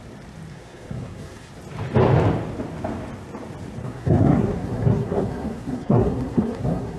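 A steady hiss under three loud, deep rumbling booms about one and a half, four, and five and a half seconds in, each fading away over about a second. The first boom is the loudest.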